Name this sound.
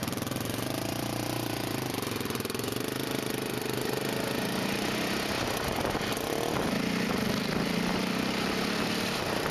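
quad bike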